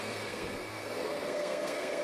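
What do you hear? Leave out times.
Kirby G7 upright vacuum cleaner running steadily in place.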